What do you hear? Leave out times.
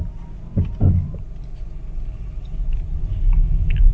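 Low rumble of an Opel Corsa heard from inside the cabin as it pulls away and rolls slowly down a wet driveway, growing louder, with several sharp knocks and clicks.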